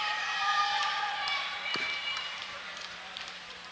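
Crowd noise in a gymnasium, a blend of many voices, fading gradually during a stoppage for free throws. A single short thump comes about two seconds in.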